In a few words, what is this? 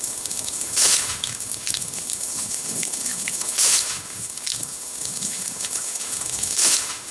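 BB gun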